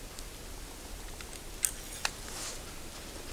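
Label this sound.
rifle handling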